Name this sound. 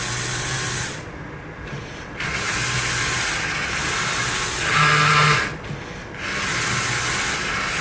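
electric motor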